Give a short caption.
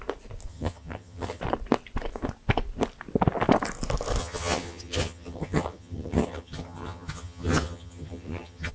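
Close-up crunching and chewing of an almond croissant.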